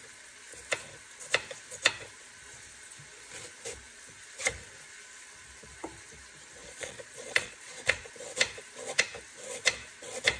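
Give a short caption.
Kitchen knife slicing a peeled onion on a wooden cutting board.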